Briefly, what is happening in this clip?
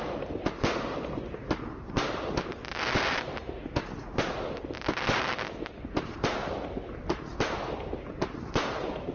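Infinity Box 56-shot XL aerial shell cake firing a continuous volley of loud booming breaks.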